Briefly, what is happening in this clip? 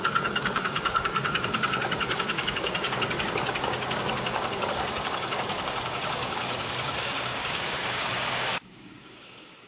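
A 7¼ inch gauge live steam tank locomotive running along its track with quick, even beats, getting louder as it passes close by and fading again.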